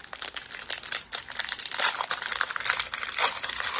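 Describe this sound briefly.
Plastic wrapping of hockey card hanger packs crinkling and crackling as the packs are handled.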